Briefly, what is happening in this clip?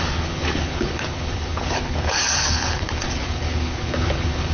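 Handling noise from plastic permeate tubing being pulled off the fittings on a reverse osmosis membrane housing's end caps: a few short plastic clicks and brief rubbing scrapes.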